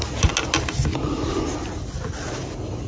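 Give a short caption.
Close handling noise of fishing gear and a wooden landing net.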